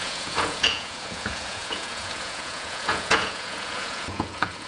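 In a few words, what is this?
frying food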